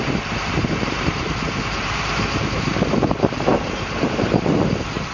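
Engine of a HIAB lorry-mounted crane truck running steadily, driving the crane's hydraulics during a lift.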